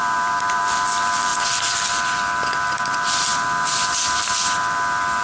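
A steady electrical hum made of several high tones, with faint clicks and light scrapes as small carburetor parts are fitted together by hand.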